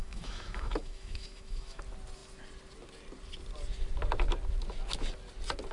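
Plastic clicks and knocks as seat-strap clips and fittings on the side of a plastic Hobie Mirage Passport kayak are handled. They come in a short cluster about half a second in and a busier run from about three and a half to five and a half seconds in, over a low rumble and a faint steady hum.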